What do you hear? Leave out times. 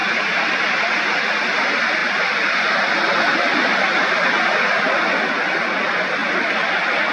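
Ocean surf washing onto a beach.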